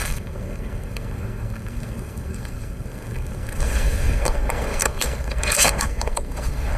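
Shells being loaded into a 12-gauge shotgun: after a few quiet seconds, handling rustle and a handful of sharp metallic clicks, the loudest a little past five seconds in.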